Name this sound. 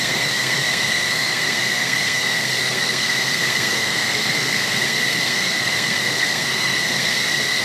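jet engine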